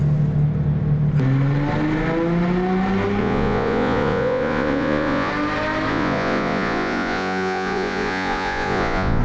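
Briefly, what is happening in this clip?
Ferrari F12's 6.3-litre naturally aspirated F140 V12, breathing through an aftermarket exhaust, running on a chassis dynamometer.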